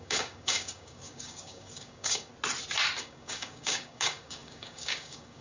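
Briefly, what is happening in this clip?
A deck of tarot cards being shuffled by hand: a long run of quick, irregular slaps and flicks of card against card.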